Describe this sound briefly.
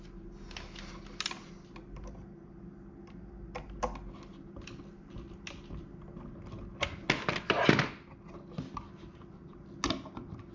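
Clicks, taps and scrapes of a plastic duplex outlet and its stiff wires being folded and pushed into a metal electrical box.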